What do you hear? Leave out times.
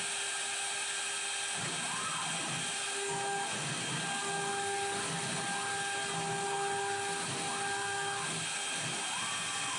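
A CNC router spindle starts after a short thump and spins up.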